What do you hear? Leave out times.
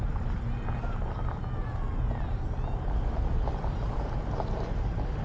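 Steady driving noise from the car carrying the camera at low speed: the engine running low and even with road noise.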